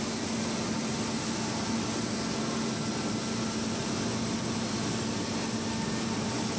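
Hot-rolling mill at work on a red-hot steel cylinder: a loud, steady industrial din with a constant low hum.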